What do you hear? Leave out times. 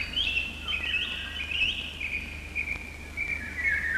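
High, bird-like chirping and whistling calls, a chain of short held notes that slide up and down between pitches.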